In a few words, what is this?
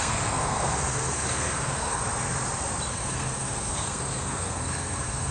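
insects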